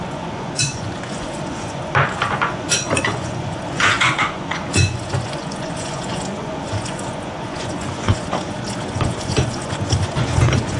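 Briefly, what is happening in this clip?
Wooden chopsticks stirring and tossing sauce, cherry tomatoes and spaghetti in a glass mixing bowl: wet stirring sounds with scattered clicks and taps against the glass.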